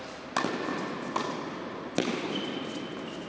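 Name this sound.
tennis ball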